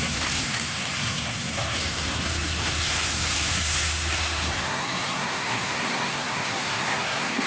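Vegetables and chili sauce sizzling in a hot pan, turned with metal tongs that click against the pan now and then. A low hum underneath stops about halfway through.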